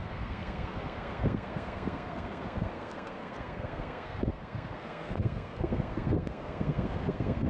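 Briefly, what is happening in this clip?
Wind buffeting the microphone in irregular gusts over the steady wash of surf breaking on a sandy beach.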